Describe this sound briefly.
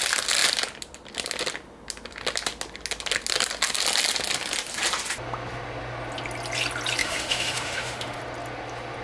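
Kitchen sink work.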